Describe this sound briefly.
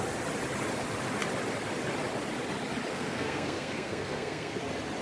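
Ocean wave surging into a sea cave, seawater rushing and washing across the sandy cave floor in a steady rush.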